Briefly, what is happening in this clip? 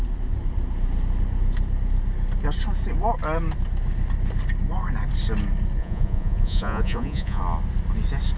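Ford Sierra Sapphire RS Cosworth's turbocharged 2.0-litre four-cylinder engine heard from inside the cabin while driving. The revs fall and rise several times over steady road noise.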